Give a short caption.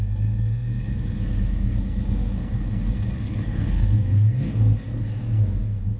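1968 Buick GS 400's 400-cubic-inch (6.6 L) V8 idling steadily through its dual exhaust.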